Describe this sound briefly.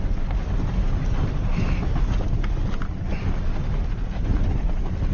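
Pickup truck climbing a steep dirt farm track: a steady low rumble of engine and tyres, with wind buffeting the microphone.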